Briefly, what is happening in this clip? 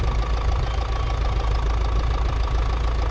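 Four-cylinder diesel tractor engine running steadily under load while pulling a plough.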